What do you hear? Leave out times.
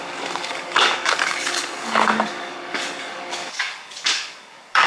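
Plastic packaging crinkling and rustling as toiletries are handled and packed into a clear zip pouch, with sharp knocks on the counter.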